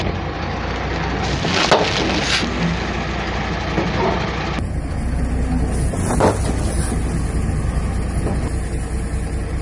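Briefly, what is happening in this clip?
A truck's engine runs steadily while its tyre slowly rolls over packaged snacks and food, crackling the plastic wrappers.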